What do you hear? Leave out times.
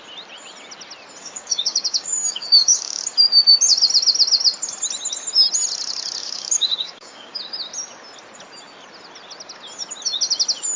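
Many songbirds singing together: overlapping chirps and rapid trills, louder in some stretches and thinner in others, over a faint steady hiss.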